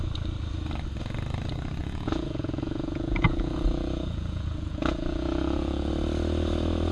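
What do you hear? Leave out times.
A trail motorcycle's single-cylinder engine runs continuously, picked up by a helmet camera.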